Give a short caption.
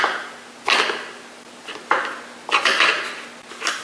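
Flathead screwdriver prying at the gear on a Wayne Dalton TorqueMaster spring end bracket, working it loose.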